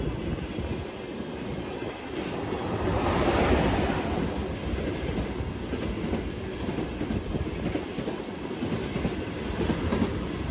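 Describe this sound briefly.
Freight train of tank cars rolling past close by: a steady rumble with wheels clacking over the rail joints.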